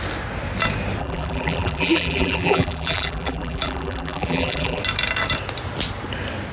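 Irregular light clinks and knocks of hard objects, in scattered clusters that are busiest around the middle.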